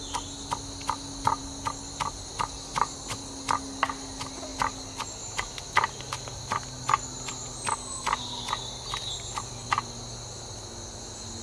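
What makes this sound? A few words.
mortar and pestle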